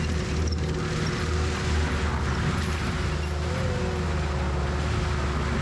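Diesel engine of an ASV RT-120 tracked skid steer with a forestry mulcher head, running steadily at working speed as the machine drives past, with a constant drone and a few steady tones over a noisy mechanical wash.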